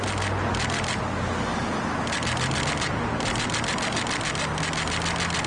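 Steady city street traffic noise, with several bursts of rapid clicking.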